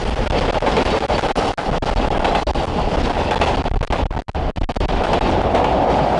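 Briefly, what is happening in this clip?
Norfolk Southern freight train cars (autoracks, tank cars, covered hoppers) rolling past close by: a loud, steady rumble of steel wheels on the rails.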